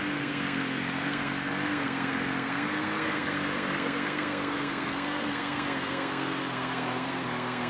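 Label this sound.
tractor engine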